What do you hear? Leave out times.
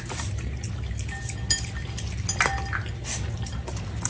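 Several puppies eating from food bowls: scattered chewing and light clinks against the bowls, over a steady low hum.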